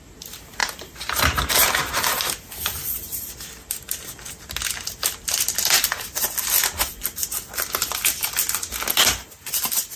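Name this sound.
packaging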